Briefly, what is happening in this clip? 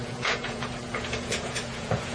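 Irregular sharp clicks and knocks of hand work on a motorcycle's handlebar-mounted front brake lever and its clamp, about nine in all.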